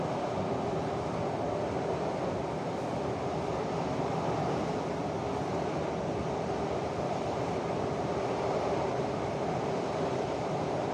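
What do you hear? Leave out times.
Interior of a Kawasaki/CRRC CT251 metro train car running at speed between stations: a steady rumble of wheels on rail and running gear, with a faint steady hum.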